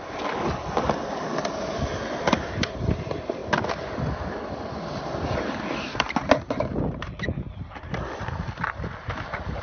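Skateboard wheels rolling on rough concrete: a continuous rumble broken by a few sharp clacks.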